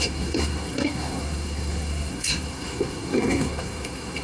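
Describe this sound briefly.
Chana dal fritters frying in hot oil in a karahi, a low sizzle.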